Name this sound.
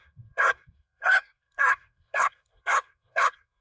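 dog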